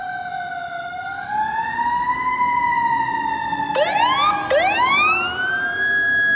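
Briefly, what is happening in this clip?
Emergency sirens of a fire engine and a paramedic rescue ambulance responding.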